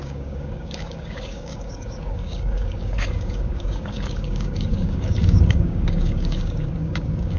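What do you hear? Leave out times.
A stick digging and scraping into a waterlogged mud hole, with wet squelching and trickling water and many short gritty scrapes.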